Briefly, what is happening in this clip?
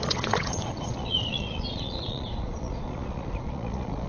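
Indian Runner ducklings splashing and dabbling in a shallow tray of water, a constant patter of small splashes with scattered high peeping calls.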